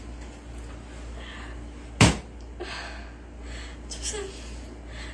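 A single sharp thump or smack a little over two seconds in, over faint voices and a low steady hum.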